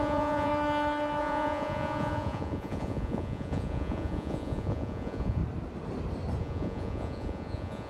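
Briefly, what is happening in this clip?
Diesel locomotive air horn sounding a short blast.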